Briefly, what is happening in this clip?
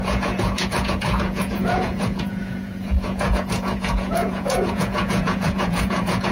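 Hard cheese being grated on a coarse grater: faint, repeated rasping strokes. A steady low hum runs underneath.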